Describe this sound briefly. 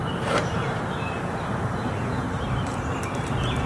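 Outdoor ambience of small birds chirping over and over.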